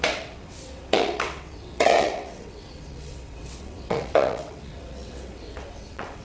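A handful of sharp knocks of a plastic cup and a spatula against a plastic mixing bowl, about five in all, the one a little under two seconds in longer, like a scrape, as flour is stirred into cookie dough.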